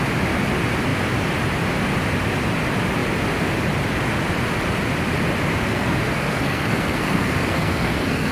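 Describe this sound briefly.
Flash-flood torrent of muddy water rushing and churning: a loud, steady rush of water.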